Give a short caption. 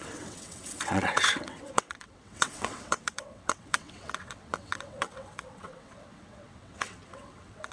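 German wirehaired pointer puppy tugging and mouthing a plush toy.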